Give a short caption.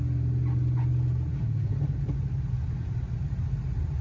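Aero Commander L-26B's twin piston engines heard from inside the cockpit on the landing approach: a loud, steady drone with a slow, regular waver.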